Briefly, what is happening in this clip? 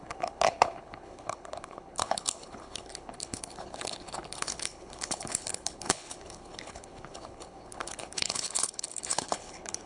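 A blind-pack toy wrapper being torn and peeled off a plastic seashell capsule, with irregular bursts of sharp crinkling and tearing.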